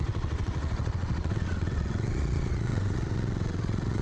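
Motorcycle engine, heard from the rider's position, running at low revs with distinct firing pulses, then picking up revs and pulling away about halfway through.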